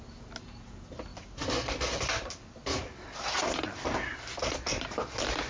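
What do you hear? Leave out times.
Handling noise from the camera being moved about.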